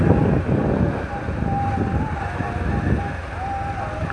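Wind rushing and buffeting over the microphone of a phone on a moving motorcycle, with a thin wavering tone faintly through it.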